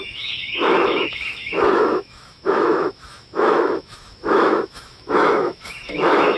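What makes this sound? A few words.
bee smoker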